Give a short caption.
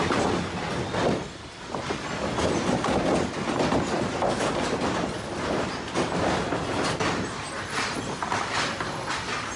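Sawmill lumber-handling machinery running: steel chain transfer conveyors rattle and softwood boards clatter against each other and the steel, with many sharp knocks.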